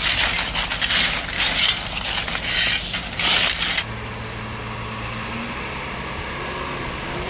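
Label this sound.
backhoe loader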